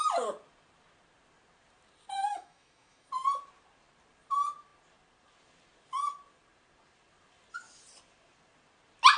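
Small terrier giving about seven short, high-pitched barks while watching through a window, roughly one every second or so. Several slide down in pitch, and the loudest and longest comes near the end.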